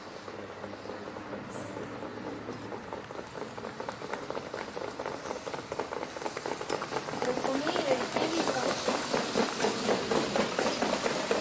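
Hoofbeats of trotting harness horses on a sand track, growing louder as the horses come closer, with voices in the background.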